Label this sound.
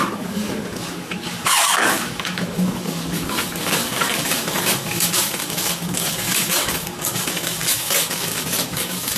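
electric drill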